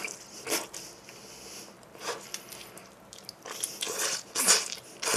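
Close-miked biting and chewing of cheese pizza: short, separate mouth sounds about a second and two seconds in, then a denser run of them in the last two seconds.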